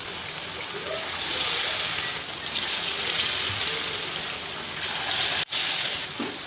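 Batter-coated sughiyan balls deep-frying in hot oil, the oil sizzling steadily with small crackles, briefly cutting out about five and a half seconds in.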